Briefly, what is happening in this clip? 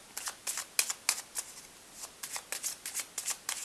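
Tarot deck being shuffled by hand: a faint, irregular run of quick card clicks and slaps as the cards are pushed through the deck.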